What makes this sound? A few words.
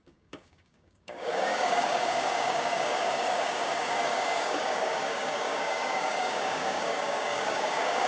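hair dryer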